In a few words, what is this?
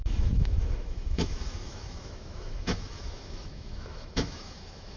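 roman candle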